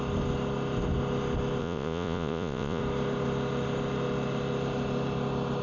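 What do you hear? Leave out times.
F-15 Eagle's twin jet engines running at taxi power with a steady whine as the fighter rolls along the runway.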